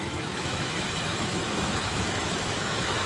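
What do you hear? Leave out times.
Lionel O-gauge model freight cars rolling past close by: a steady running noise of metal wheels on the rails, with no whistle or horn.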